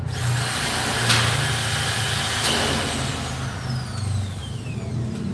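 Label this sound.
vehicle engine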